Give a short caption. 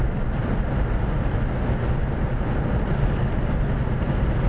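2014 Ford Fiesta ST's turbocharged 1.6-litre four-cylinder engine running steadily at track speed, heard inside the cabin with wind and tyre noise as a continuous low drone.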